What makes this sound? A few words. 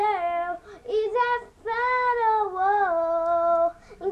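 child singing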